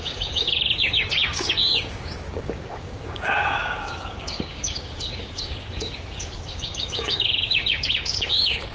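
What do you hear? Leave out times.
Songbirds singing.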